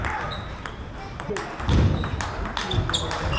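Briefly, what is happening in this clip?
A table tennis rally: the ball clicking sharply off rackets and table many times, with a few heavy thuds of footwork on the wooden floor.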